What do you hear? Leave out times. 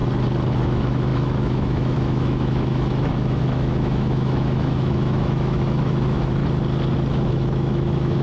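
2003 Suzuki Intruder 1400's V-twin engine running through a Vance & Hines Classic exhaust at a steady cruising speed, with wind rushing past.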